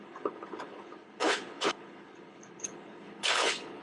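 Cylinder-head bolts and the aluminium head of a KTM 300 XC-W two-stroke cylinder being handled on a steel bench tray. There are small metal ticks, then two sharp clinks about a second in, and a short scrape near the end as the head comes off.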